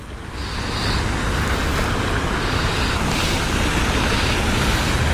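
Wind noise on the microphone: a steady rushing rumble that slowly grows louder.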